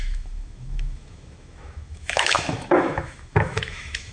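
Soft handling noises as hands gather sheets of polymer clay on a ceramic tile work board. Several short rustling scrapes come in the second half.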